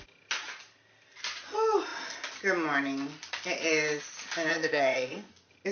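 A woman's voice making drawn-out, sliding vocal sounds with no clear words, starting about one and a half seconds in.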